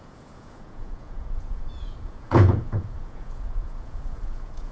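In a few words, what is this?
handling noise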